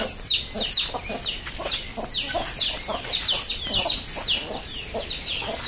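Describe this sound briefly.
Farmyard chickens clucking amid a dawn chorus of small birds chirping rapidly, with a steady high insect-like whine underneath.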